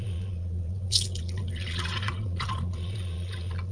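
Milk pouring from a carton into a glass measuring jug, in a few short splashing pours, over a steady low hum.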